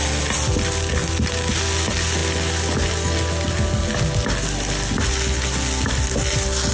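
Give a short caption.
Peanut halves frying in a stainless steel pan, stirred with a wooden spoon.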